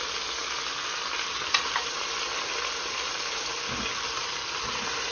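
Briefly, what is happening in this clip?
Garlic and chicken sizzling in hot oil in a pressure cooker, a steady frying hiss. Now and then there is a short knock as more pieces of chicken are dropped into the pot.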